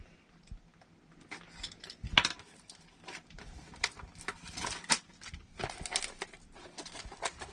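Small cardboard boxes and packaging being handled: scattered light taps, clicks and rustles, with one louder knock about two seconds in.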